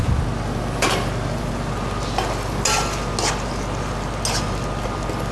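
A few separate light clinks and knocks of a metal spoon against a stainless-steel cooking pot as it is stirred, over a faint steady hum.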